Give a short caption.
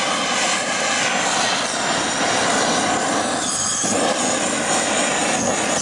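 Gas blowtorch running with a steady hiss as its flame singes the hair off raw cow legs.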